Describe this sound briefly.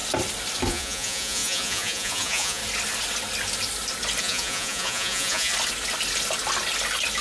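Cold water running from a kitchen faucet and splashing over a salt-cured trout fillet being rinsed by hand in a basin in a stainless steel sink.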